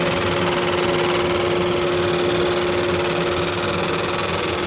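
60-watt MOPA fiber laser engraver marking stainless steel: a steady buzzing hum with one held pitch over an even hiss.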